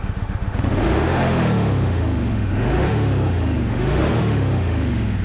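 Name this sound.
motorcycle engine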